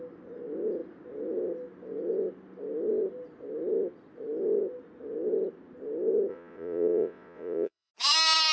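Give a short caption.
Pigeons cooing, about ten low coos in a steady rhythm.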